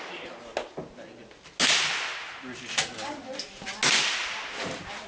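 Rifle shots on a shooting range: two loud, sharp cracks about two seconds apart, with fainter shots from other lanes between them. Each crack trails off with a short echo.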